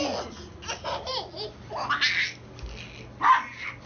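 A baby laughing in short bursts, with a louder peal of laughter about halfway through and another near the end.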